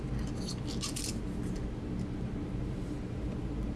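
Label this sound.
hand tools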